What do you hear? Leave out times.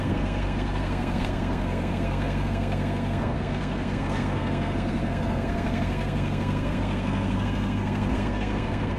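A fishing bangka's diesel engine running steadily at an even pitch, under a constant rushing noise.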